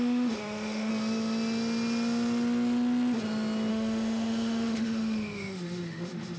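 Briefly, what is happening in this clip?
Ferrari 488 GT Modificata's twin-turbo V8 race engine heard from the cockpit at speed.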